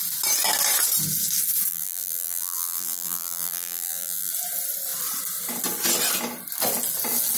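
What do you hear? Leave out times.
Oil sizzling under a stuffed masala paratha frying on a hot black tawa, with a metal spatula scraping and pressing it against the pan. Several sharper scrapes and knocks of the spatula come through.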